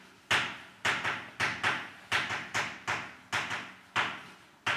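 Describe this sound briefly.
Chalk tapping and scraping on a chalkboard as a formula is written.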